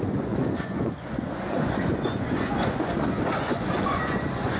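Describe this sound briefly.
Long freight train of enclosed car-carrier wagons rolling past, its wheels clattering steadily over the rails.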